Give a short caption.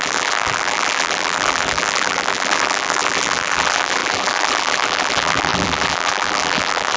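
Heavy rain falling.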